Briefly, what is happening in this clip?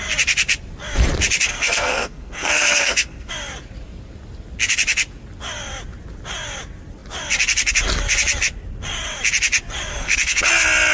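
Raven calling over and over: harsh caws, often in quick pairs or threes.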